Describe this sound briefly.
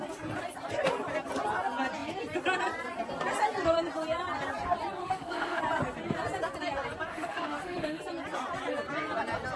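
Many people talking at once, a steady babble of overlapping voices with no one voice standing out.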